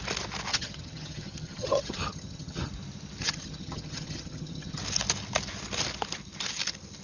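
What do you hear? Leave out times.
Raspberry leaves and canes rustling and crackling in irregular strokes as hands push through the bushes.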